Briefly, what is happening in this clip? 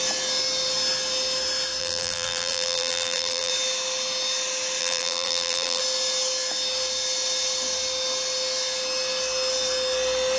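Vacuum cleaner running steadily, a constant whine over a rushing hiss, as its nozzle is drawn over a dusty pleated-paper panel air filter to suck the dust out.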